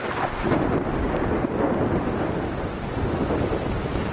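Tropical squall: heavy rain pouring down and strong wind gusting across the boat, the gusts buffeting the microphone with a low rumble that builds about half a second in.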